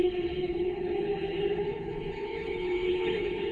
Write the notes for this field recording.
[Zoom H4n Pro] Kyrie Eleison, exhibit about polyphony in the museum.